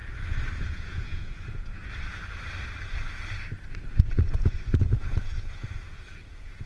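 Wind buffeting a GoPro camera's microphone during a fast ski descent, a steady low rumble, with skis hissing and scraping over the snow in stretches. A cluster of sharp thumps comes about three and a half to five seconds in.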